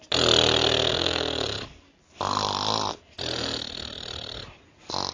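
Exaggerated snoring from a person: a run of long, rasping snoring breaths with short pauses between them.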